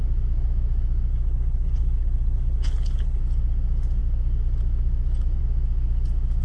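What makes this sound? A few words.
rumble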